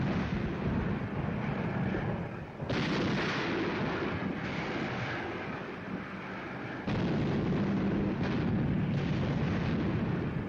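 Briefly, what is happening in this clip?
Anti-aircraft guns firing: a series of about ten heavy reports at uneven intervals, each booming on into the next so the rumble never dies away between shots.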